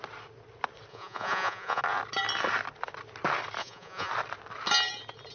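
A series of short clinks and scrapes, several in a row, from gear being handled by a skier standing in the snow.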